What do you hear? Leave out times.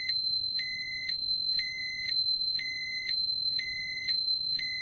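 Radiation dosimeter alarm.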